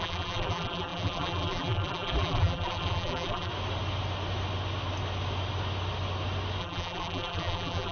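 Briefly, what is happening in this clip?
Steady cockpit noise of a Learjet 60XR business jet in descent: rushing airflow and the hum of its twin turbofan engines.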